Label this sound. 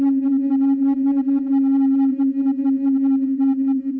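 flute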